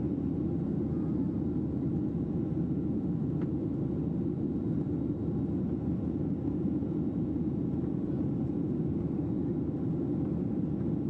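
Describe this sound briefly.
Steady low drone inside the passenger cabin of a Boeing 737-700 in flight: the CFM56-7B turbofan engines and the rush of air over the fuselage, even and unchanging.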